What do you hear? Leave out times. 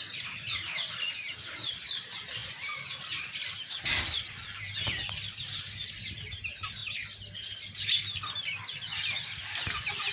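Aseel chickens clucking.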